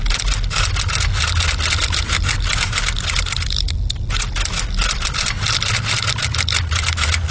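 Fast, dense mechanical clicking over a steady low hum; the clicking stops near the end while the hum goes on.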